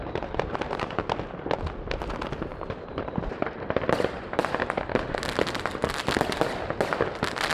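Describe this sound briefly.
Many fireworks going off at once all across town: bangs and crackling follow one another continuously, with no pause.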